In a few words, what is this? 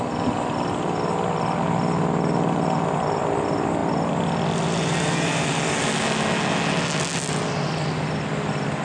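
tornado siren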